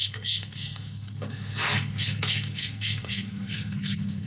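Hand trigger spray bottle of soapy water squirting into honed motorcycle cylinder bores, a rapid series of about a dozen short hissing squirts, washing out the honing grit before assembly. A faint steady low hum runs underneath.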